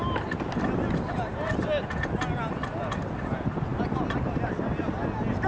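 Indistinct calling and shouting from several voices across an open rugby field, players and sideline spectators overlapping, over a steady low background rumble.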